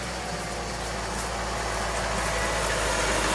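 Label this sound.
tractor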